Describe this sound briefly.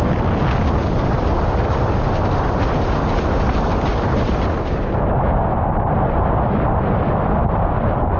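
Strong wind buffeting a rig-mounted action camera's microphone, with water rushing and splashing as a windsurf board planes over chop.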